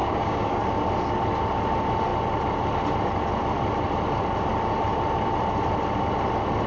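Caterpillar C9 ACERT inline-six diesel of a Neoplan AN459 articulated bus running steadily, heard from the rear of the cabin near the engine. It is a deep, even rumble with a constant high whine over it.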